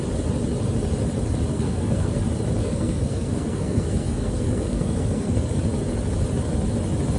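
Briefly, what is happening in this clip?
Gas stove burner alight, its flame burning with a steady low rumble that does not change.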